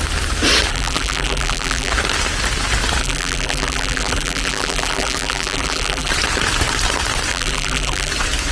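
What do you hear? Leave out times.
Steady rain falling, with many scattered sharp taps of single drops striking nearby surfaces.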